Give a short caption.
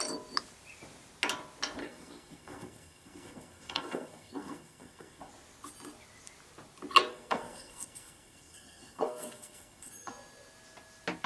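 Scattered clicks and knocks of a telephone bell gong being handled and chucked in a drill press.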